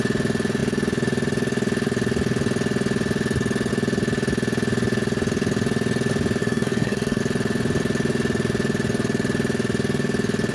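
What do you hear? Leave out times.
Small engine running steadily at an even speed, with a steady high whine over it and no change in pitch or level.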